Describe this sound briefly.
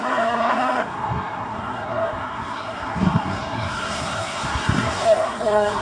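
Electric motor and propeller of an RC foam jet (Just go fly 550T motor spinning a 7x5 prop) whining overhead, its pitch slowly rising and falling as the plane flies past and the throttle changes.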